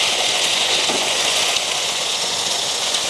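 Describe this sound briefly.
Marinated chicken pieces sizzling steadily in oil in a cast-iron pan, with an occasional faint knock of tongs as the pieces are turned.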